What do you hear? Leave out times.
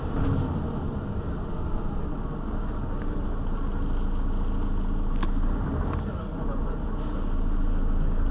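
Mercedes-Benz Citaro city bus running, its engine humming steadily.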